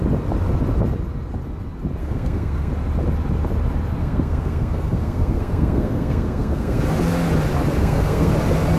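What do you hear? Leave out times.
Wind buffeting the microphone of a car-roof camera, over the steady noise of a car driving along a road.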